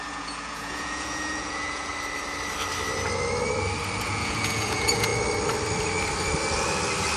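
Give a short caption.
Heavy vehicle engine running steadily, with a high whine that drifts slowly up and down.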